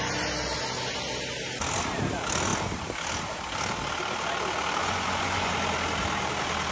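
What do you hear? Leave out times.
Tractor's diesel engine running steadily under load as it churns through a flooded, muddy paddy field on cage wheels. The engine note shifts abruptly a few times.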